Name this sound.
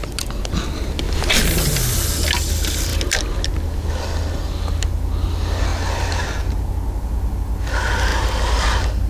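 fishing reel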